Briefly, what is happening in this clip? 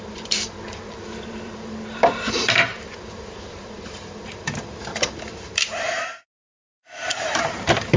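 Scattered small taps and clicks from handling things on a craft desk over a faint steady hum.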